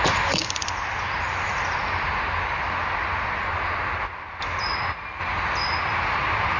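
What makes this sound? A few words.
arrow impact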